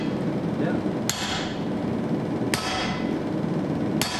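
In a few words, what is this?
hammer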